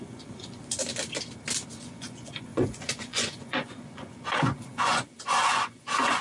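Light clicks and taps of plastic soda bottles and small cups being handled and set down on a kitchen countertop. A sharper knock comes about four and a half seconds in, followed by a few short scrapes near the end as the cups are slid around.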